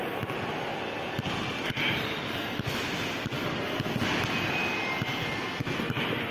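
Basketball being dribbled on a hard floor in a ball-handling drill of drops, between-the-legs and behind-the-back dribbles: sharp bounces at an uneven pace, about one to two a second, over a steady background hum of a large hall.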